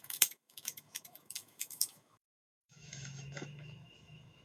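Scissors snipping the ragged edge off a cut plastic water bottle: a quick run of small sharp snips over about two seconds. After a pause, a brief faint hum with a thin high tone about three seconds in.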